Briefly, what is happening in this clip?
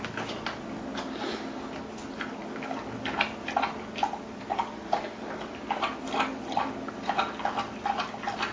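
A large dog eating soft homemade food from a stainless steel bowl.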